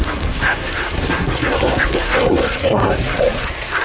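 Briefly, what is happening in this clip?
A dog running in harness gives a few short barks and yips.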